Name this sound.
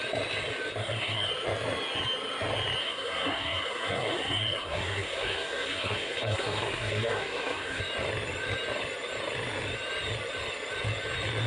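hand mixer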